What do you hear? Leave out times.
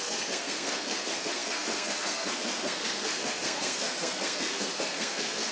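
Small steam locomotive running along the track with a quick, even beat of exhaust chuffs and a steady hiss, over the rumble and clatter of wheels on rail heard from the car behind it. No whistle sounds.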